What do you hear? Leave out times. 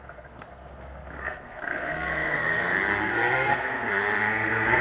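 Yamaha TZR 50 two-stroke engine, bored out to 75cc. The bike rides around with its engine note rising and falling.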